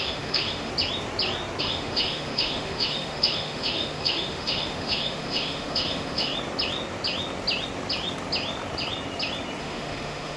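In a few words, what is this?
bird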